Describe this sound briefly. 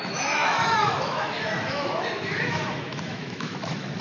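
Basketball dribbled on a hardwood gym floor, its bounces mixed with players' indistinct shouts and voices, echoing in a large gymnasium.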